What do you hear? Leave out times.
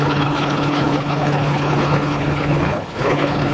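Catamaran's Yanmar marine diesel engines running in a steady drone while manoeuvring the boat into a berth under joystick control.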